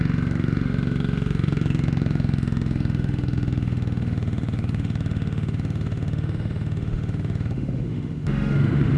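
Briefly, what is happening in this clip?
Kubota ZT155 single-cylinder diesel engine of a two-wheel walking tractor running steadily under load, straining to pull a rice-laden trailer out of mud.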